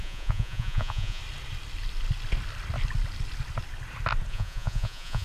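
Wind buffeting the microphone of a bicycle-mounted action camera as the bike rolls along a road, with scattered clicks and rattles from the bike and camera mount over bumps. One louder knock comes about four seconds in.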